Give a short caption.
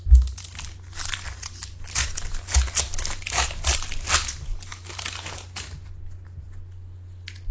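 A trading-card box and its foil pack being opened by hand: the wrapper crinkles and tears.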